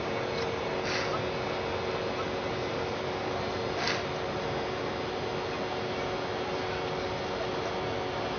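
Cabin noise of an Embraer 195 jet moving on the ground: a steady drone of its GE CF34 turbofan engines, with a few steady tones over an even rush of air and rolling noise.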